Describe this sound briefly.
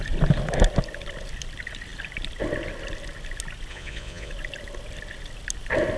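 Underwater camera sound: muffled water sloshing and low rumbling surges as the camera moves through shallow water, with a few faint clicks.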